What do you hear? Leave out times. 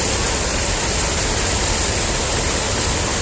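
River water pouring over a dam's weir crest: a steady rushing of water.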